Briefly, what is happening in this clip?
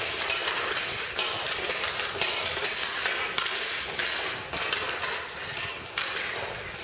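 Hockey practice: many sharp, irregular clacks of sticks and pucks over a steady scraping hiss.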